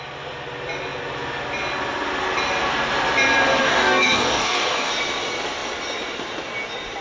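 Metra F40PHM-3 diesel locomotive and its bilevel passenger cars passing close by, growing louder to a peak about three and a half seconds in as the locomotive goes past, then easing into the rumble of the cars rolling by with short high wheel squeals.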